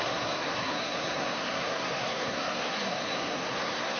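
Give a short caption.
Tractor engines of a Valtra T194 towing a John Deere 6190R through mud, running steadily.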